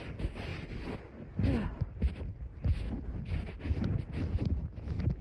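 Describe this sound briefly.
Hoofbeats of a ridden horse on a dirt trail, heard as irregular knocks, mixed with clothing rubbing against the body-worn camera's microphone.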